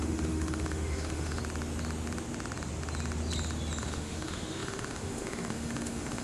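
Outdoor ambience: insects chirping in a steady pulsing rhythm over a low steady hum, with a few short bird chirps about three and a half seconds in.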